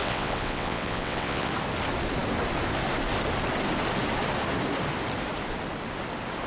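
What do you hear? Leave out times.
Ocean surf.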